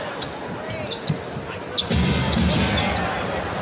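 Basketball arena sound during live play: the crowd's general noise, with a few sharp knocks of the ball bouncing on the hardwood court. The crowd noise grows louder about halfway through.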